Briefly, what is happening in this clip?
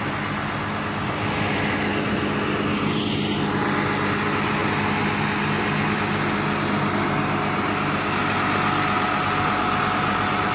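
A heavy truck's engine idling steadily.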